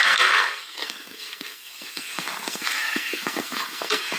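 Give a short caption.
DeWalt mitre saw switched on, its motor whine rising as the blade spins up.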